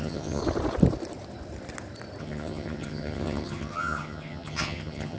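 Rose-ringed parakeets pecking rice grains close to the microphone: scattered sharp clicks, with a dull thump about a second in. A few short bird chirps, the clearest a quick rising-then-falling call about four seconds in.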